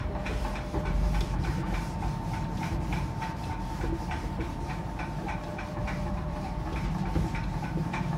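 A whiteboard being wiped clean, with quick, repeated rubbing strokes across the board.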